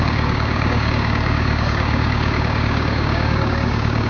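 Land Rover Perentie's diesel engine idling steadily.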